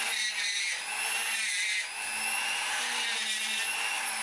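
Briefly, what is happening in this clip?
Electric flexible-shaft rotary grinder running at high speed with a coarse-grit Saburtooth bur cutting into a block of wood: a steady high whine with rasping, its pitch wavering a little.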